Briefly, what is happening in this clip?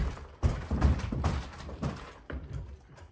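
A mattress being slid and bumped down a staircase: a run of irregular thumps, about six or seven, with scraping and rustling between them.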